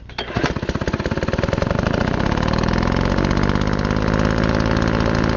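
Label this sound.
engine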